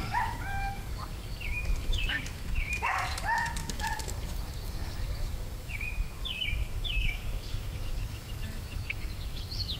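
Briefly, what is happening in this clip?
Open-field ambience.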